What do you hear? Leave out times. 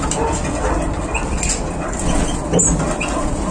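Aviary finches giving short, scattered chirps and calls, with wing flutters as they fly between perches and feeders.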